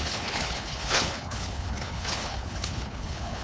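Thin plastic shopping bag rustling and crinkling in gloved hands, in short irregular crackles, as grease and gunk from a gas grill's drip tray go into it.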